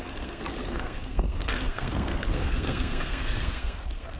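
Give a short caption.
Mountain bike riding a dirt trail, heard through an action camera: wind rushing over the microphone and tyres rumbling over the ground.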